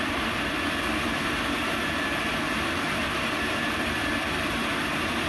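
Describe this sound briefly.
Laser engraver at work marking a pistol slide: a steady rushing machine noise, with a thin high whine that fades in and out.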